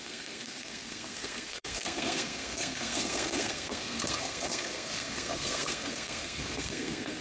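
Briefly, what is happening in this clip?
Small campfire of split bamboo and sticks crackling.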